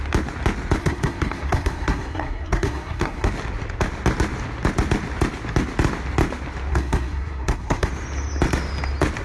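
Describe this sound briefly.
Fireworks display.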